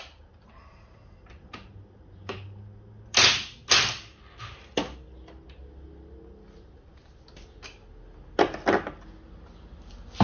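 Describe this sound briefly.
Scattered sharp metallic clanks and knocks of tools and engine parts being handled on a workbench.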